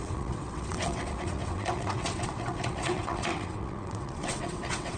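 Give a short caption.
Cleaver chopping green onions on a plastic cutting board.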